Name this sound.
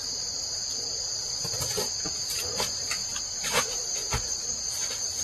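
insects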